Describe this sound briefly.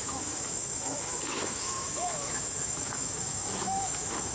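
Steady high-pitched drone of insects.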